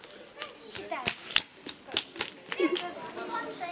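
A quick, irregular run of about eight sharp slaps in under two seconds, mixed with brief children's voices.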